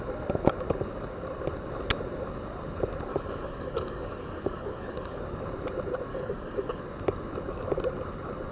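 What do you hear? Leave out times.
Seawater surging and gurgling through a rocky grotto, a steady rushing sound.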